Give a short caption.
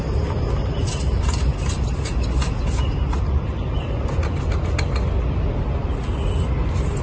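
Telescopic cleaning pole being extended and handled, with scattered sharp clicks from its sliding sections over a steady low outdoor rumble.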